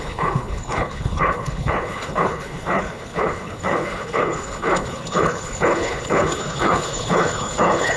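Garden-railway model steam locomotive chuffing steadily, about two even chuffs a second, as it runs along the track.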